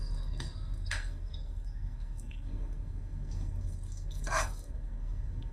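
Soft, wet plops and light clicks as thick, moist khichdi is ladled onto a plate, with one louder splat shortly before the end, over a steady low hum.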